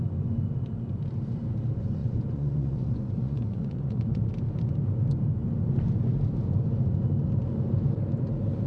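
A car driving along, heard from inside its cabin: a steady low rumble of engine and road noise.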